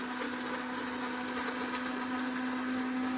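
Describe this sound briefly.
Electric mixer-grinder with a stainless-steel jar running in two spells.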